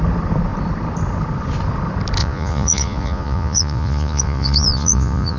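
Outdoor pond-side ambience: a low steady rumble with a few short, high bird chirps in the middle. Light clicks and handling sounds come about three and four seconds in, as a spinning rod and reel is picked up.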